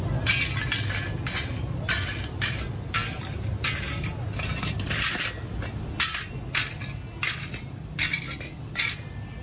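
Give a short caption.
Metal lids clinking against small metal chainaki pots and against each other as they are lifted off and stacked, many quick irregular clinks, over a steady low hum.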